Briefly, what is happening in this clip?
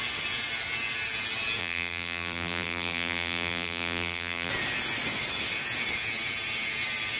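Angle grinder with a cutting disc cutting through a Kawasaki Ninja R's steel motorcycle frame, the disc grinding steadily against the metal.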